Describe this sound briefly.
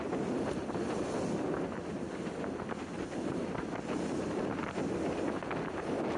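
Steady wind noise buffeting the microphone on a small motorboat under way, mixed with the rush of the boat running through choppy water.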